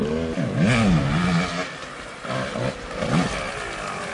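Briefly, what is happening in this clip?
Dirt bike engines revving up and down in bursts.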